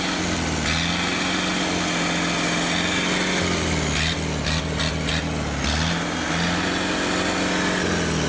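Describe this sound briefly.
Yanmar US45 tractor's diesel engine on a test run after repair.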